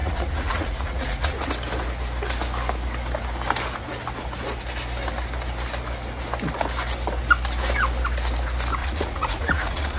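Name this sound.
puppy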